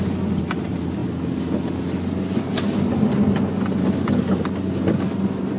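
Duster 4x4 engine running steadily, heard from inside the cabin, with scattered knocks and rattles as the car bumps over a rutted, muddy dirt track.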